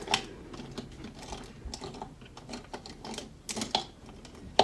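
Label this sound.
makeup tools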